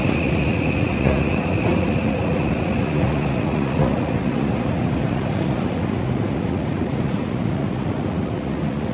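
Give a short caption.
A Hokushin Kyuko electric train running along the station platform.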